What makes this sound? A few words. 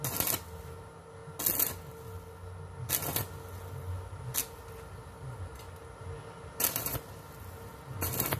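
arc welder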